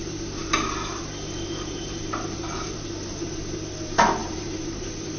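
Steel baking plate being drawn out of a convection microwave oven, scraping and clinking against the metal rack: a light clink about half a second in and a sharper metallic knock about three and a half seconds in, over a steady low hum.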